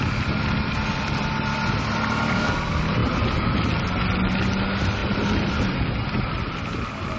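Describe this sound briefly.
Honda ST1300 Pan European motorcycle's V4 engine running as the bike pulls away from a standstill and speeds up, with wind noise on the helmet microphone.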